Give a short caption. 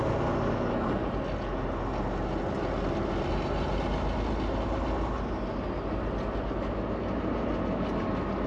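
Inside the cab of a Volvo semi-truck creeping through slow traffic: a steady engine and road drone.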